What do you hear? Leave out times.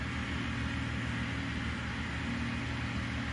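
Diesel engine of a rail-bound track maintenance machine running steadily at idle.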